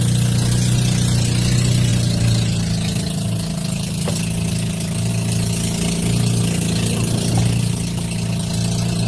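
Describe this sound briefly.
Outrigger boat's (bangka's) engine running steadily under way: a loud, even low drone with a hiss over it.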